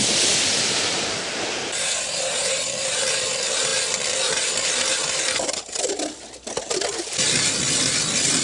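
Scraping and crunching on snow-covered ice, changing abruptly a few times. In the last couple of seconds a hand ice auger rasps as it is turned into the ice.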